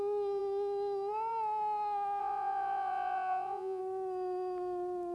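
A man imitating a wolf howl through cupped hands: one long held note that slowly sinks in pitch, lifting slightly twice along the way.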